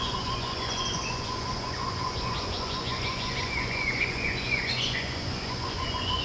Bird calls, Early morning, Crowing sounds
Zoom H2n MS+XY